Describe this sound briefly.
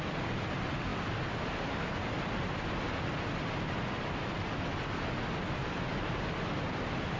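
Automatic car wash spraying water over a car: a steady, even rushing hiss.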